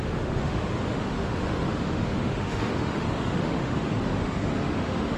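Steady rushing of a fast, muddy mountain river running over rocks and small rapids close by.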